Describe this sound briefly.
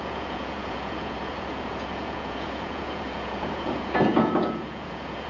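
Diesel truck engine idling steadily, with a series of sharp metallic clanks and knocks around the trailer.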